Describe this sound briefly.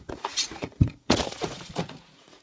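Handling noise from a cardboard product box being wrestled with by hand.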